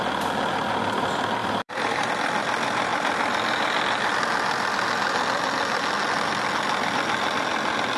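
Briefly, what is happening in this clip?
Milling machine cutting a V-groove into a metal block with a spiral end mill under coolant: a steady machining noise with a few held tones.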